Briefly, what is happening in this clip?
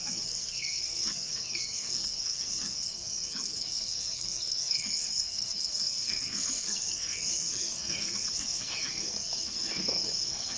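Night chorus of insects, several crickets or katydids trilling steadily at high pitch, with a short falling chirp repeating over and over beneath them.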